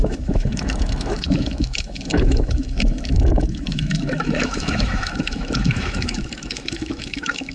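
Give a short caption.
Underwater sound with a constant fine crackling.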